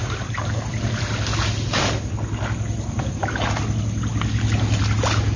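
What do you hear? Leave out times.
Splashing and sloshing of feet and hands wading and groping through shallow muddy water, with several sharper splashes, over a low steady hum.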